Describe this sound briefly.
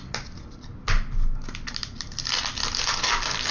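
Plastic trading-card pack wrappers crinkling and tearing as hockey card packs are ripped open by hand, in two spells.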